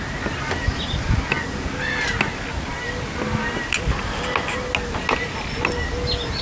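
Wetland ambience: birds calling faintly in the distance over a low background rumble. In the second half come about five sharp clicks a fraction of a second apart, and a short steady note that repeats several times.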